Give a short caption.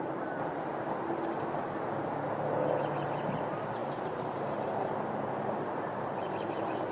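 Distant road traffic, a steady rumble and hiss, with faint high chirping calls breaking in a few times over it.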